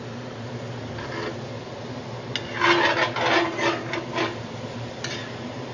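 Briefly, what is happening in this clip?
Teriyaki chicken and broccoli in sauce sizzling in a frying pan.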